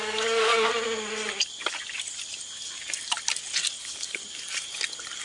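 A flying insect buzzing as it hovers, a steady droning hum that cuts off about a second in. After that come quieter background sounds, with scattered sharp clicks over a faint steady high tone.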